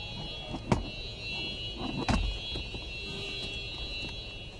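Plastic clicks and knocks as hands pull loose ducting and connectors behind a car's dashboard: a sharp click about a second in, a louder knock just past two seconds, and another click near the end. A steady high-pitched whine runs underneath.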